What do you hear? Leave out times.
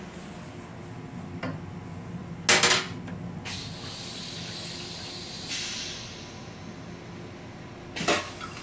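Steady hum of an M7 rail car in motion, heard inside its small restroom.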